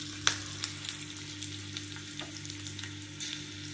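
Green chillies, coriander and curry leaves sizzling in hot oil in a small tadka pan, with scattered sharp crackles. The flame has just been turned off, and the sizzle eases slightly over a steady low hum.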